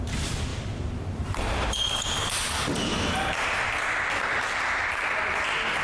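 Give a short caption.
Table tennis rallies: the celluloid ball clicking off rubber-faced rackets and the table in quick, irregular runs of short sharp knocks, with pauses between points.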